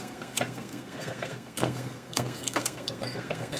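Paracord being threaded through a woven wrap on a rifle stock and pulled snug by hand: a faint, irregular rustling and rubbing of nylon cord with small scattered ticks.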